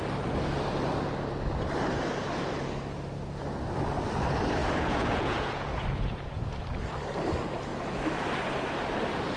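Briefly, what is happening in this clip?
Shallow surf washing around the feet.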